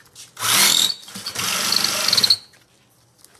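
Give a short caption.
Milwaukee cordless jigsaw cutting a round hole in a ceiling tile. It runs in stretches, stopping and starting.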